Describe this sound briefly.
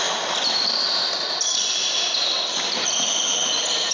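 Sports shoes squeaking on a wooden court in a sports hall, with a handball slapping on the floor and into hands, amid players' calls echoing in the hall.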